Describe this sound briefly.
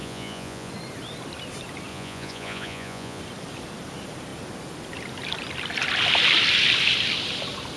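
Birds chirping in short calls over the soft lapping of a calm sea at the shore.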